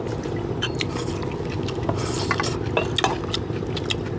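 Spoons and chopsticks clinking and tapping against bowls while people eat, with a few sharper clinks about three seconds in, over a steady low hum.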